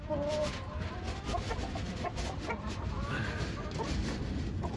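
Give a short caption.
Chickens clucking in a coop.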